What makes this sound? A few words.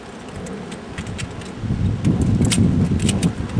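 wind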